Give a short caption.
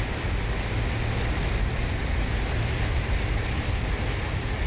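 Steady cabin noise of a bus driving on a highway through heavy rain: a deep rumble of engine and tyres under an even hiss of rain and wet road.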